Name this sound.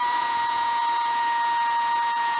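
power ratchet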